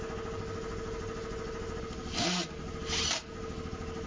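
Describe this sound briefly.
Steady drone of running machinery.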